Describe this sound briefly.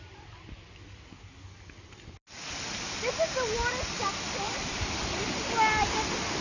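Water park play tower spraying and pouring water.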